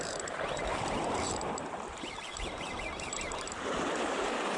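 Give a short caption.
Small ocean waves breaking and washing up the beach, the surf swelling and fading again several times.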